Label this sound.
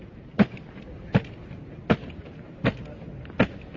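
marching footsteps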